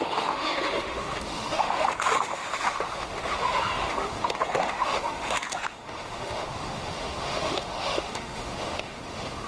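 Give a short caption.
A hooked largemouth bass splashing and sloshing at the water's surface as it is fought and reeled in to the bank.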